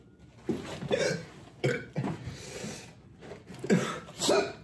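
A man's short coughing vocal bursts, about six in a few seconds: his reaction to the burn of a ghost pepper and habanero hot sauce.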